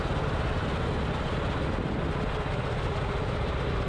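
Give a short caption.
Go-kart engine running steadily at low speed on a slow cool-down lap after the chequered flag.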